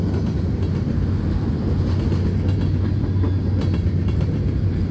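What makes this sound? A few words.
freight train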